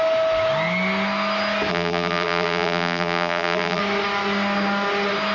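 Electric power sander running at speed with a steady whine over a loud hiss, joined about half a second in by a lower motor tone spinning up. The sound cuts off suddenly near the end.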